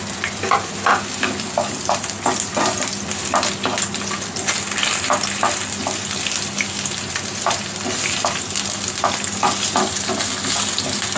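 Chopped onion sizzling as it fries in hot oil in a frying pan, with a steady hiss. A wooden spatula stirs the pieces, knocking and scraping against the pan in frequent, irregular taps.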